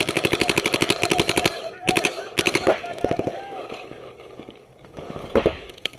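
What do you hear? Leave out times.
Paintball markers firing rapid streams of shots in a close exchange of fire.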